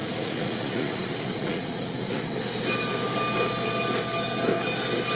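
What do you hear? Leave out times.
Coal-fired narrow-gauge steam locomotive hissing steam.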